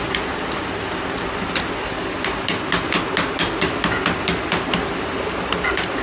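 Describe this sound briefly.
Small hammer tapping a lump of black roasted multani mitti (fuller's earth clay) to split off its layers.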